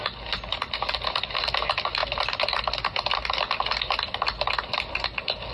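Scattered applause from a small group, sharp individual claps that die away about five seconds in.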